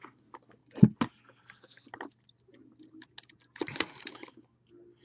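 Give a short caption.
A sealed pack of trading cards being slit and torn open by hand: several short bursts of tearing and crinkling wrapper.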